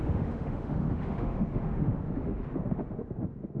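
A thunder-like rumble with crackles, the tail of a heavy hit in a film soundtrack, fading away steadily.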